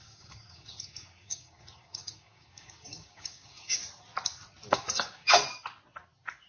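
Irregular small clicks and crackles from a baby macaque handling and biting a fruit among grass and dry leaves, with a few louder snaps about four and a half seconds in.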